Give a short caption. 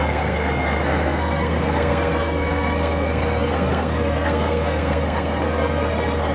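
Caterpillar D6D crawler tractor's diesel engine running under steady load while pulling a moldboard plough through the soil: a steady low drone with scattered high metallic squeaks from the steel tracks.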